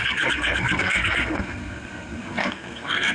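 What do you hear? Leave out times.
Young mango stone rubbed back and forth on a rough brick: a fast, even scraping in three bouts with short pauses, the last one brief. One side of the stone is being ground down until a hole opens through it, the hole that will make the mango-stone whistle sound.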